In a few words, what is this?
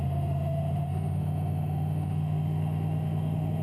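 race car engine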